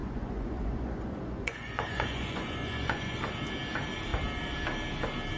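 A sharp click about one and a half seconds in, then the robot dog's small battery-powered motor running with a steady whine while its plastic leg mechanism clicks in an even rhythm, about three times a second.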